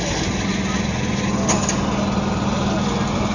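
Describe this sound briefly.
An engine running steadily in the background with a low, even hum, under faint voices.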